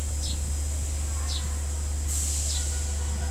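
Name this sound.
billiard shot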